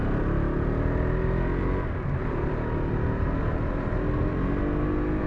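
A KTM RC sport motorcycle's single-cylinder engine running under way, its pitch rising and dropping several times as the rider accelerates and eases off.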